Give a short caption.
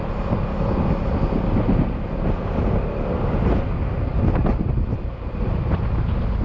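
Yamaha XMAX maxi-scooter's single-cylinder engine running at road speed, its pitch shifting up and down a little with the throttle, over a steady rush of wind and road noise.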